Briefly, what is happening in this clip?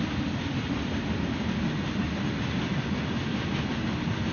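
Long Indian Railways goods train of open box wagons rolling past at close range, a steady rumble of wheels on the rails.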